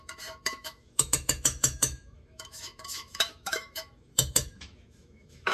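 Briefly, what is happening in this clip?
A metal spoon scraping and knocking inside an opened tin can, working out thick condensed milk. It goes as a string of short metallic clicks and taps.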